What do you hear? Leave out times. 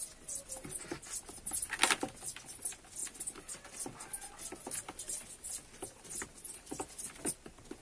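Hamster's claws pattering and scratching on the floor of a plastic tub, with a few sharper knocks.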